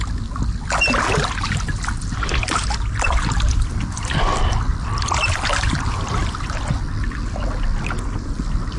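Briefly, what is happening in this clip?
Oars of a small inflatable boat being rowed.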